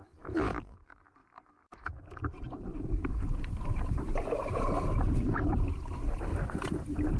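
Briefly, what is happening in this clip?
Underwater sounds of a spearfishing dive.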